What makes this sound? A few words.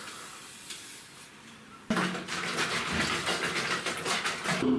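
running water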